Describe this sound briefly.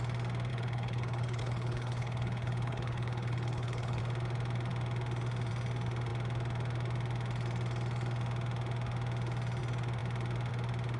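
An 8mm film projector running: a steady, unchanging motor hum with constant hiss and no other events.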